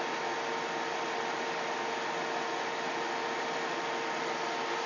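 Steady background whir and hiss, with a constant hum tone underneath and no change throughout.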